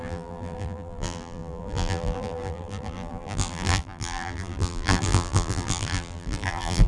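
Leaves and twigs brushing and rustling against a helmet-mounted camera as the player shifts in the undergrowth: irregular scrapes and crackles, some close and loud.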